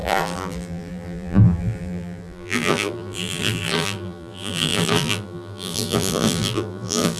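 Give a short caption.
Kitchen knife slicing a green pepper into rings on a wooden cutting board.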